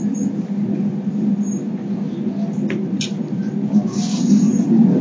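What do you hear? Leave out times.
Running noise heard inside the car of a Kintetsu Urban Liner limited express train: a steady low drone and rumble.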